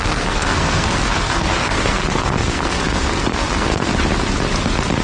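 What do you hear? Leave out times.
Heavy rain hitting an umbrella overhead: a dense, steady patter.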